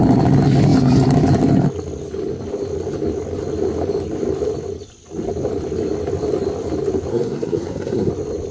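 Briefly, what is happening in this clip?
Hand-turned stone mill grinding dried corn kernels.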